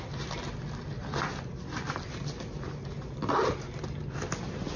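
Backpack zipper pulled in a few short strokes, the loudest about three and a half seconds in.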